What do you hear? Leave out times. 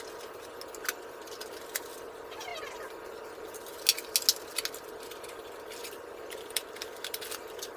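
3D puzzle pieces being handled and pressed together by hand: scattered light clicks, taps and rustles, with a faint steady hum underneath.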